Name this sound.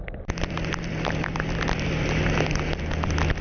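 rain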